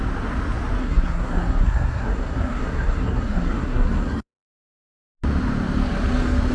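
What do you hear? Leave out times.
City street ambience with a steady traffic rumble.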